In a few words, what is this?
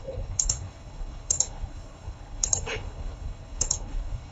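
computer mouse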